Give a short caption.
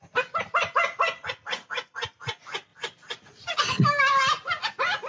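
A parrot imitating human laughter.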